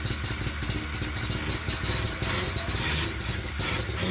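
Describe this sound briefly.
Melkus RS1000's tuned three-cylinder two-stroke Wartburg engine running and being revved, rising and falling in pitch.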